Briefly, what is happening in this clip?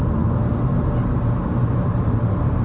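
Steady road and engine rumble inside a moving Honda Civic's cabin, low and even throughout.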